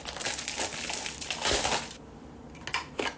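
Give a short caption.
Hard clear polystyrene accessory stand and plastic packaging handled on a tabletop.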